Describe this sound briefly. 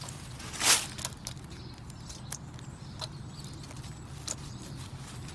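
Chicken pecking at bare dirt: scattered light beak taps.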